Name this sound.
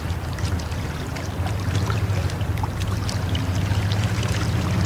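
ship engine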